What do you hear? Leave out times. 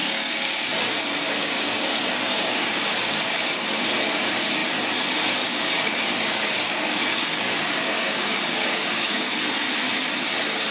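A motor runs steadily, driving the blade-pitch mechanism of a 200 hp Kaplan turbine hub during a dry pitch test. It makes a continuous high whir with no breaks.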